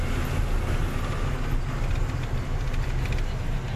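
Truck engine running and road noise heard from inside the cab of a moving goods truck on a highway: a steady, loud low rumble.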